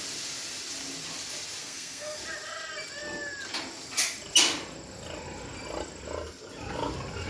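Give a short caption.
Pigs grunting and calling in their pens.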